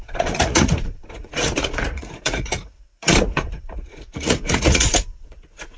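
Metal hand tools clattering and clinking as someone rummages through a container of tools, in irregular bursts with a brief pause about halfway through.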